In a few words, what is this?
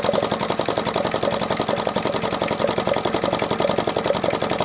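model engine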